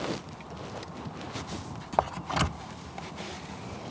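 Steady hiss of a car cabin with the engine running and the air vents blowing, broken by a few short rustles and knocks, about a quarter second in and again around two to two and a half seconds in, as plush dice hanging from the rear-view mirror are handled.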